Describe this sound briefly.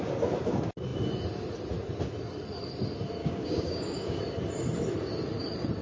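Parasuram Express passenger coaches running, heard from the open doorway.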